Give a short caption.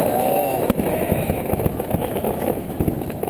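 Aerial fireworks bursting: a dense run of bangs and crackles, with crowd voices underneath.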